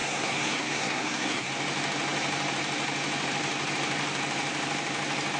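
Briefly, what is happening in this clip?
Sawmill running.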